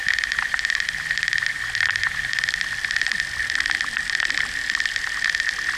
underwater activity in a pond just right after rain
Atkočiškės, Lithuania